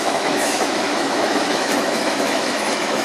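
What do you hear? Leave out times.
Freight train of loaded stone wagons hauled by a Class 66 diesel locomotive rolling past. The wagon wheels clatter over the pointwork and squeal in thin high tones.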